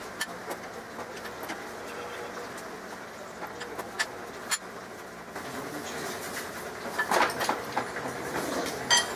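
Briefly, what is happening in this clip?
Angle grinder with a wire brush running steadily against a steel pipe wrench, stripping off old paint and rust: a continuous whir and scrape with scattered sharp clicks as the brush catches the metal.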